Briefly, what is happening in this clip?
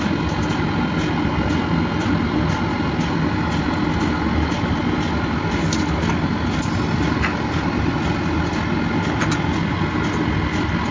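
Steady drone of running plant machinery, a constant hum with several steady tones, with scattered light clicks and taps as a plastic valve and pipe fittings are handled.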